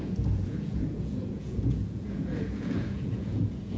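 Low, rumbling room noise of people moving about a conference stage between speakers, with a faint steady electrical hum underneath.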